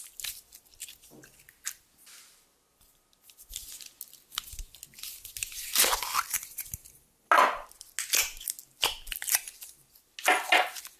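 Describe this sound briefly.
Hands stretching and folding clear slime mixed with glitter and crushed lip balm crumbs.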